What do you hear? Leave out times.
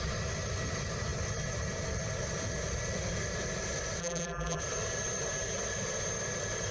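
Airliner jet engines running steadily: a constant low rumble with a high, even whine over it.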